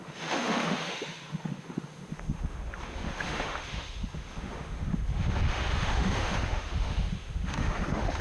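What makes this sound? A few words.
sea waves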